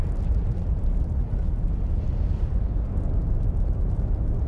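A loud, continuous deep rumble with no breaks.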